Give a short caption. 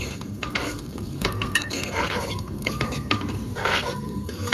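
Steel ladle scraping and clinking against a wide metal uruli as sliced coconut, ginger, green chillies and curry leaves are stirred and sizzle in hot oil while they sauté to brown. Irregular scrapes and taps.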